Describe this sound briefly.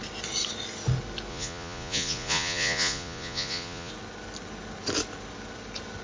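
Cutlery clinking and scraping against a plate, in scattered short taps and scrapes.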